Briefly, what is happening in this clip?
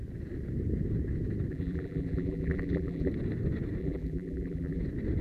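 Mountain bike riding fast down a dirt trail: a rough rumble of tyres over the ground with rattling jolts from the bike, and wind buffeting the microphone.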